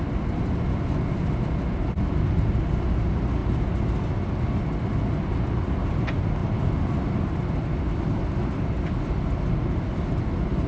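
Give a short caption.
A steady low rumble throughout.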